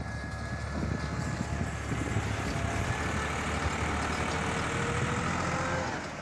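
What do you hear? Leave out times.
Massey Ferguson 260 tractor's diesel engine running under load as it drags a tine cultivator through dry soil.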